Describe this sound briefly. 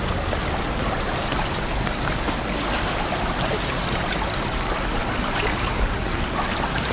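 Steady rush of water flowing along a narrow concrete river channel.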